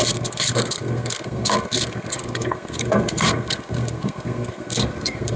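A spoon stirring chunks of chicken and vegetables in a metal pot, knocking and scraping irregularly against the pot's sides, over a low steady hum.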